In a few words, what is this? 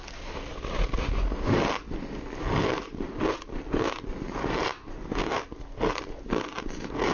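ice chewing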